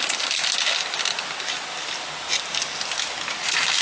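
Someone eating a cheeseburger close to the microphone: scattered crackling clicks and rustles as it is handled and bitten into.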